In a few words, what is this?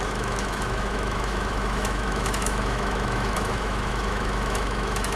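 film transfer noise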